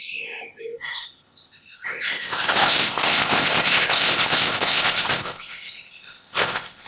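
Dry plant stalk rustling and scraping, a dense crackly rustle lasting about three seconds from near the middle, with a second short rustle near the end.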